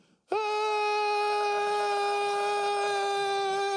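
A man's voice holding one long, high-pitched scream at a steady pitch, starting about half a second in after a brief silence.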